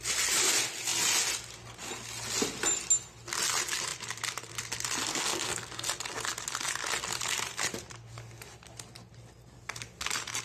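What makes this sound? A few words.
packaging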